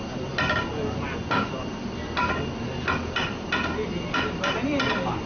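Irregular sharp metallic knocks, roughly two a second, each ringing briefly, like a hammer striking metal.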